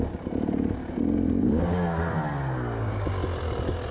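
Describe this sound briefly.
KTM 300 TPI two-stroke enduro bike engine, ridden off-road, its revs rising and falling over and over in short throttle bursts.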